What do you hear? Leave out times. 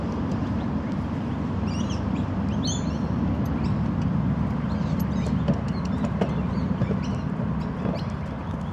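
Outdoor ambience: a steady low rumble of background noise.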